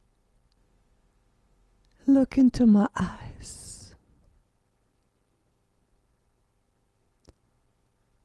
Speech > Conversation / Crowd
Heey, lookin' to my eyes
english, talk, meditation, speak, female, voice, vocal